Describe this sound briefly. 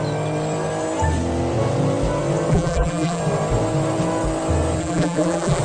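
Diesel school bus doing a burnout: the engine held at high revs, its pitch sagging and climbing again, over the steady squeal and hiss of the spinning rear tyres.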